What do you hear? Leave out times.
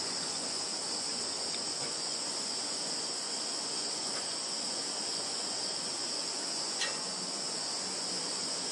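Field insects singing in a continuous, steady high-pitched chorus, with a few faint short ticks now and then.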